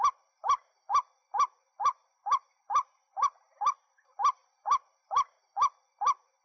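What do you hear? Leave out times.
White-breasted waterhen calling.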